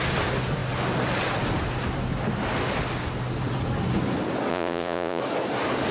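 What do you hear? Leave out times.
Wind buffeting the microphone over the rush of water and waves around a Mini 6.5 racing sailboat sailing fast.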